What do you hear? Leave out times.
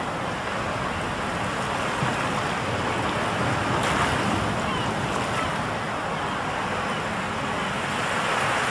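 Sea waves washing onto a shore in a steady rush of surf, with wind.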